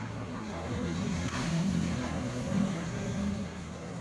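A motor vehicle's engine running, its hum swelling toward the middle and easing off near the end.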